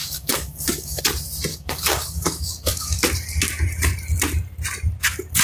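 Footsteps: a quick, irregular run of sharp clicks and taps.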